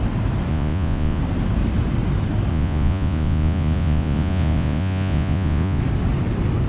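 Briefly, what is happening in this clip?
Heavy storm surf breaking and foaming over a rocky shore: a steady, loud rush of water, with wind buffeting the microphone.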